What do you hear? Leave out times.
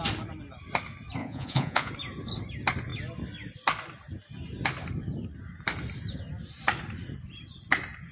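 Sharp, irregular knocks and clanks of hand work on a building site, as a steel hoist bucket is handled and set in place, with people talking.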